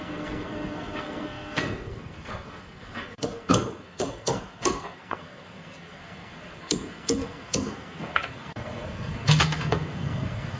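A steady machine hum that stops about one and a half seconds in, then a series of sharp metallic knocks and clanks as iron dogs are set to clamp a timber beam on a band sawmill carriage. Near the end a heavy clunk, and a low steady hum starts up.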